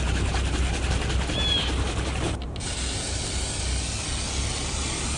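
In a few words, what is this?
aerosol spray can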